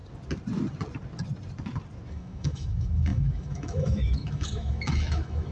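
Pickup basketball game on an outdoor hard court: scattered, irregular sharp taps and thuds from the ball and players' sneakers, the loudest about five seconds in, over a low background rumble.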